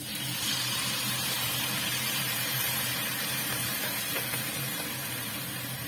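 Soy sauce poured into a hot stainless-steel pan of sautéed chicken gizzards, garlic and onion. It sizzles suddenly and loudly from just under half a second in, then slowly eases off.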